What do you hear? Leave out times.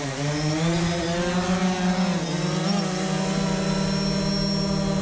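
DJI Phantom 4 Pro Plus quadcopter spooling its motors up from idle and lifting off.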